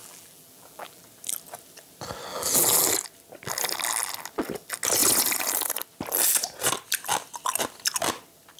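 A person slurping and gulping dongchimi broth straight from a bowl, in a string of loud slurps that start about two seconds in.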